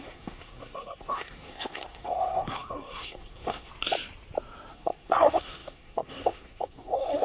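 Chickens clucking softly and intermittently while feeding on the ground, with a longer warbling call near the end and many short ticks scattered throughout.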